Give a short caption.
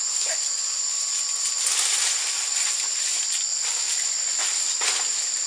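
Steady high-pitched chorus of insects, with irregular rustles and crackles of palm leaves being handled and laid as roof thatch.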